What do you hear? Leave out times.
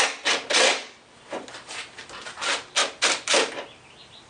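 Sharp, irregular clicks and metal clatter in quick clusters from a cordless drill-driver being worked on the bolts of a push mower's steel deck.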